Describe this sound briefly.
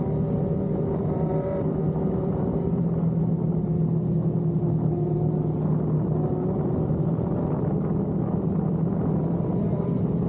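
Sport motorcycle engines running steadily at cruising speed as a group rides together, with the camera bike's engine giving a steady drone.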